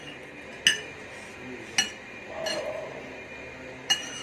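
Metal fork clinking against a ceramic plate three times as it scoops through Maggi noodles, each clink short with a brief ring.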